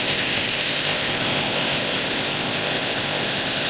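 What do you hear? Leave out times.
Simplicity Sunstar garden tractor's 20 hp Kohler Magnum twin-cylinder engine running steadily.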